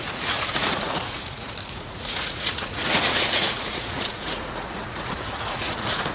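Irregular scraping and rustling as hands dig through the cooled ash and dirt of a pit kiln to uncover fired clay pottery.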